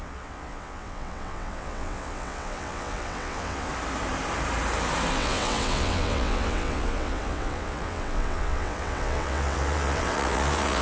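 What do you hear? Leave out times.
Cars passing on a quiet street over a low traffic rumble.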